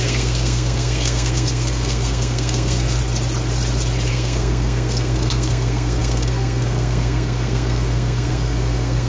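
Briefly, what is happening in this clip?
Sink faucet open with the RV's water supply shut off.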